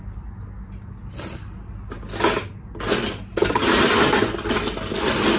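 Loose plastic Lego bricks clattering and rattling as a hand rummages through a pile of them: a few sharp clicks, then a loud, dense clatter over the last two seconds.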